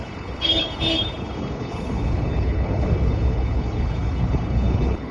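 A vehicle horn gives two short toots about half a second in, then a bus engine runs with a low rumble that builds as the bus pulls away.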